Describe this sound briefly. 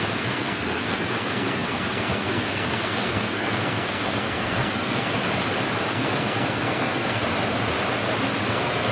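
Rushing water of a rocky stream cascading over rock into pools: a steady rush that grows gradually louder.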